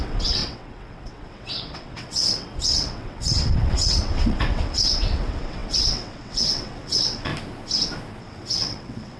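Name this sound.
bird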